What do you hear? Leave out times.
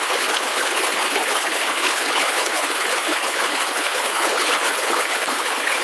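River water flowing over stones: a steady rush with faint trickles and a few small splashes, and no deep rumble.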